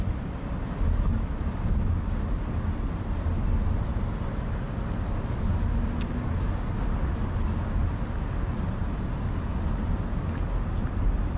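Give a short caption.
Street noise during a bike ride: a low rumble of wind on the microphone mixed with traffic.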